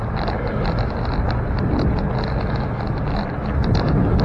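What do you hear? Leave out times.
Steady street traffic and road noise heard from a moving bicycle.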